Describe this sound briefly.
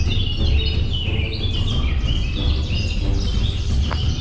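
Many small birds chirping and twittering in a dense, continuous chorus over a steady low rumble.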